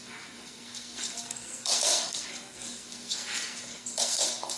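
A small dog's sharp yaps: a loud one about two seconds in and a quick pair just after four seconds, with fainter ones between.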